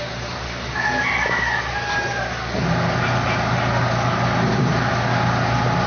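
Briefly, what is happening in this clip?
Steady low hum from the aquarium equipment.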